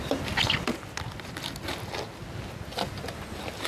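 A few light knocks and taps of knives and fish fillets on a wooden table as flounder are filleted by hand.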